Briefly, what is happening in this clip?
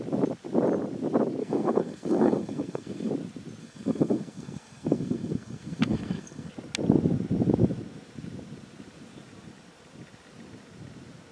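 Wind gusting and buffeting across the microphone in irregular surges.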